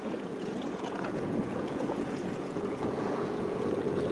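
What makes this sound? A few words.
boat engine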